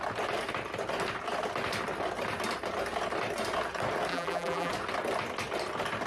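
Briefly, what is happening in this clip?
1973 Nishijin Model B pachinko machine in play: steel balls launched one after another and clattering down through the pins, a quick run of metallic clicks and rattles.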